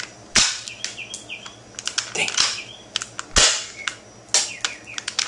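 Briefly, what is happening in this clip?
Sharp plastic-and-metal clicks and snaps of an airsoft gun being handled and readied.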